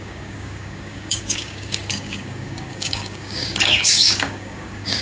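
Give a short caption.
Dissection instruments being handled in their metal tin: light scattered clinks and clicks of metal and plastic.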